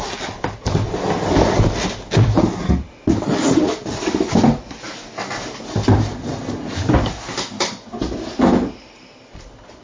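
Boxes being slid out of a cardboard shipping case and set down: a run of scrapes, rustles and knocks that dies away about nine seconds in.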